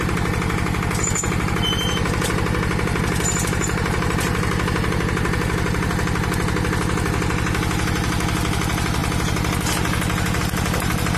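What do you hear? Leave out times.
Two-wheel hand tractor's single-cylinder diesel engine running steadily under load as it pulls a plough through dry ground, a fast even chugging.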